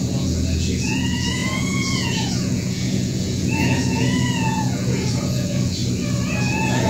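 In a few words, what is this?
cat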